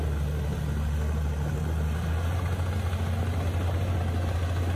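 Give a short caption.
Komatsu bulldozer's diesel engine running steadily as it works.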